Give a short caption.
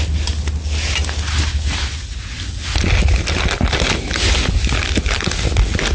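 Plastic zipper bag crinkling and rustling as it is handled and chopped green onions are shaken out of it.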